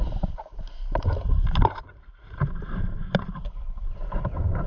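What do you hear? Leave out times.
Irregular knocks, clicks and rustling over a low rumble, typical of handling and movement noise on a body-worn camera with wind on the microphone.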